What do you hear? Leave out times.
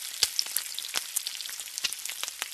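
Food frying on a hot flat-top griddle.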